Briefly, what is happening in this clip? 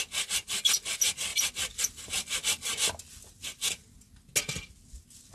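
Wood being sawn by hand with a saw.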